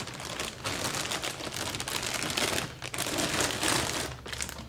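Clear plastic wrapping crinkling irregularly as it is pulled off a replica fossil jaw cast.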